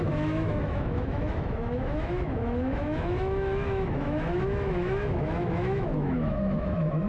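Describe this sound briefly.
A drifting Nissan Skyline R33's engine, fitted with individual throttle bodies, revving up and down over and over under load, with tyres squealing and skidding.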